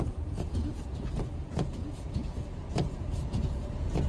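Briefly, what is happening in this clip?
Car driving on a snowy road, heard from inside the cabin: a steady low rumble of engine and tyres.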